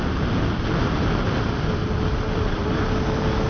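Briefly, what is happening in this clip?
Heavy wind rush over the microphone while riding a Kawasaki Versys 1000 SE motorcycle, its inline-four engine running at fairly steady revs underneath.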